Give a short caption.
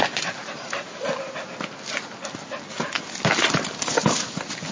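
Corgi panting rapidly.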